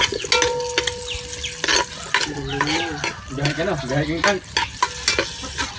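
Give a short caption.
Metal ladle stirring and scraping in a metal cooking pot, giving frequent sharp clicks and knocks, while ginger and chili sizzle in hot oil.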